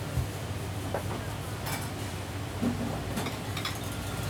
Cooking the noodle and greeting in the famous traditional restaurant. 烹煮炒泡麵與招呼客人